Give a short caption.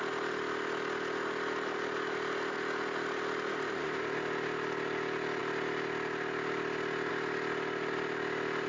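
A small boat's engine running at a steady cruising speed, with a constant pitch and an even rush of noise over it.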